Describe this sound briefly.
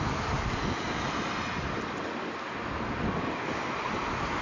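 Steady airport apron noise: aircraft and ground vehicles running at a distance.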